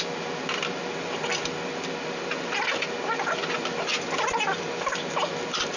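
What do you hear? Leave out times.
Scattered light clicks, taps and short scrapes of small metal parts and hand tools being handled against an aluminium plate and a table, over a steady faint hum.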